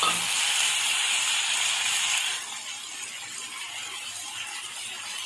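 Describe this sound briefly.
Sizzling in a kadai as wet ground mustard-and-chili paste goes into hot oil with frying bitter gourd and potatoes.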